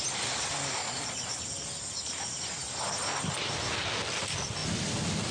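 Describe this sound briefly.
Rural outdoor ambience.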